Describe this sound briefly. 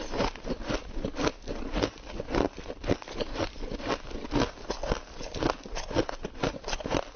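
Fluffy freezer frost being bitten and chewed close to the microphone: many crisp crunches in quick, irregular succession.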